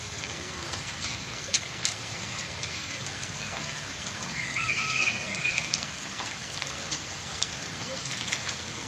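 Light rain falling on a pond, an even hiss with scattered small drop ticks. A short bird call about halfway through.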